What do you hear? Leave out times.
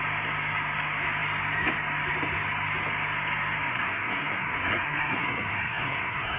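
YX-50G rotary filling, plugging and capping machine running, a steady mechanical whir over a low hum.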